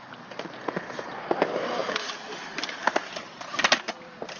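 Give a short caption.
Skateboards rolling on concrete.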